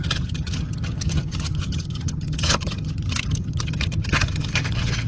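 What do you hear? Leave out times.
Clear plastic bag crinkling and rustling in the hands as a fishing lure is handled, with irregular small crackles and clicks over a steady low rumble.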